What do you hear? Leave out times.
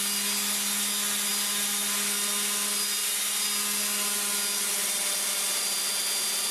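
A cordless drill spinning a wooden disc on a bolt while a running Makita random orbital sander is held against its edge, sanding it round: a steady motor hum over the grinding rasp of sandpaper on wood.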